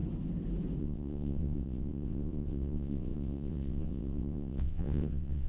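Strong wind buffeting the microphone in a rainstorm: a loud, steady low rumble, with a single sharp click near the end.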